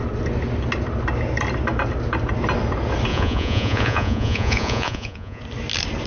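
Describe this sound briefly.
Light metallic clinks and taps as steel bolts, spring washers and a ratchet are handled against a Lambretta's aluminium chain case cover and kickstart ramp while the ramp bolts are being fitted. A few sharper clicks stand out over a low steady hum.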